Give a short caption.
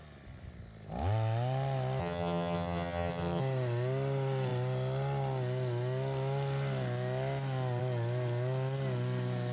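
Modified petrol brushcutter with a recently replaced engine, running at cutting speed while mowing grass.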